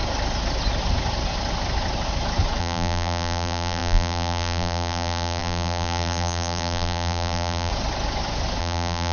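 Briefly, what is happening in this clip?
Safari vehicle's engine idling steadily.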